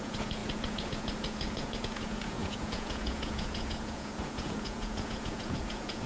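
Coarse granular bonsai substrate clicking and rattling in a small ceramic pot as a thin stick is worked into it, a rapid run of light ticks. A sharper knock at the start and another near the end.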